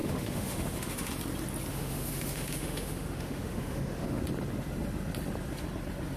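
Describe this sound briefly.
A fishing boat's engine running steadily with a low hum, with scattered light clicks and taps as the gill net is hauled aboard.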